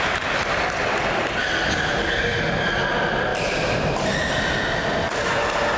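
Badminton racket strikes on a shuttlecock, short sharp knocks during a rally, over the steady chatter of spectators in a large gym hall.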